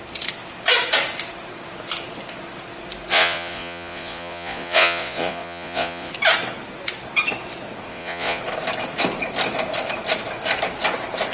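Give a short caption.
Hand ratchet clicking in short, quick bursts, stroke after stroke, as it backs out the 8 mm screw that holds the battery in the battery box.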